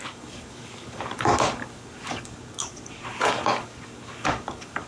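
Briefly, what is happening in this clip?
Eating sounds: an orange plastic spoon clicking and scraping against a clear plastic cake container, with mouth sounds of eating a soft slice of cake.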